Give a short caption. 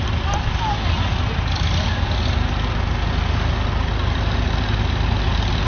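Farm tractor engine running steadily as it pulls a trailer float slowly past, with faint crowd voices in the background.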